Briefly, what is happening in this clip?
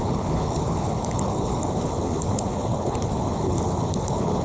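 Wood campfire crackling, with scattered sharp pops over a low steady background.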